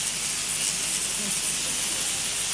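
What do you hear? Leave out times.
Spark-gap transmitter driving a 250,000-volt high-frequency transformer, its sparks and crown of discharges giving a steady, even hiss.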